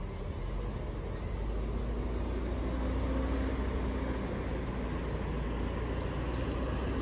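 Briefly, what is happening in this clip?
A large coach's engine rumbling close by as the bus drives slowly through the terminal.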